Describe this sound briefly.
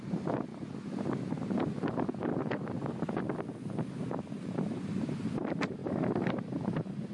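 Strong storm wind buffeting the microphone in irregular gusts, with surf washing on the shore underneath.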